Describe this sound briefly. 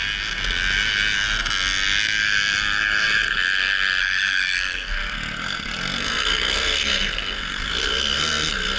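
Motocross bike engine ahead revving up and down as it tows a skier on a rope over snow, heard from the skier's end, over a steady rush of wind.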